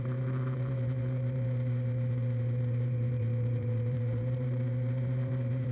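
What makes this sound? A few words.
motorcycle engine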